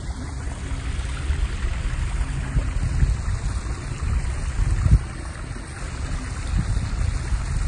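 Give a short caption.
Backyard koi pond's small waterfall and fountain, water splashing and trickling steadily.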